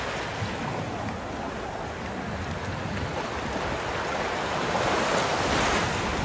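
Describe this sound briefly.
Sea waves breaking and washing onto a sandy beach.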